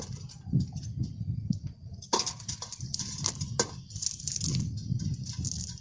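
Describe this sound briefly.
A cast net being handled: a quick, irregular run of small clicks and rattles as the net and its weighted edge are shaken and picked through to free the catch.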